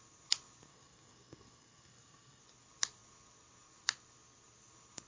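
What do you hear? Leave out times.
Bubbles of a silicone pop-it fidget phone case being pressed with a finger, one at a time, each giving a sharp pop.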